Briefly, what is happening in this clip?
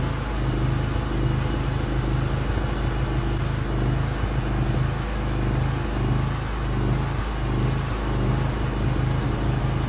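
Small engine of a homemade hydraulic mini excavator running steadily, driving its hydraulic pump while the boom and arm move.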